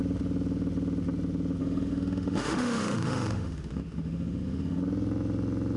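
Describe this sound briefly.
Harley-Davidson Milwaukee-Eight V-twin, bored out to 128 cubic inches with a 492 cam, running through D&D Big Bore exhaust. First it accelerates hard away through several gears, the pitch climbing and dropping back at each shift.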